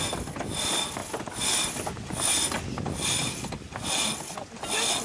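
A yacht halyard running through a block at the mast as crew haul it hand over hand, making a short whirring squeal with each pull, roughly every two-thirds of a second. Wind and water rush underneath.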